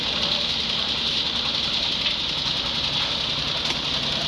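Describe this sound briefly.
Engine-driven drum concrete mixer running steadily, its engine chugging evenly as the drum turns.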